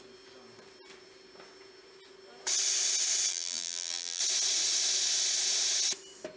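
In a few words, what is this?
soldering machine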